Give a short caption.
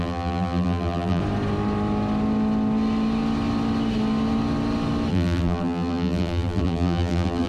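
Ford Escort RS 2000 rally car's engine at full throttle, heard from inside the cabin, its revs climbing and dropping again and again through gear changes and corners. A constant rumble of tyres on gravel runs underneath.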